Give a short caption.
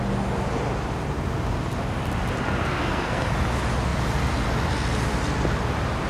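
Steady low rumble of vehicle or road-traffic noise, even throughout with no distinct events.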